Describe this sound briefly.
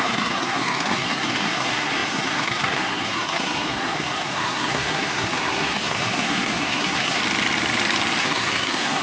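Surf breaking in a steady rush of wave noise, mixed with the running engines of small fishing boats pushing out through the waves.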